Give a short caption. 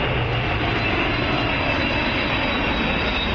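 A Boeing 747 Shuttle Carrier Aircraft, carrying Space Shuttle Endeavour, flying low overhead on its four jet engines.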